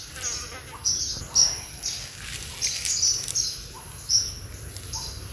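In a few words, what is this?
bird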